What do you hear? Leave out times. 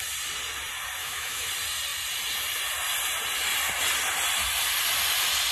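A black plastic sled sliding down a packed snow hill with a rider on it: a steady scraping hiss of the sled over the snow, a little louder as it comes nearer.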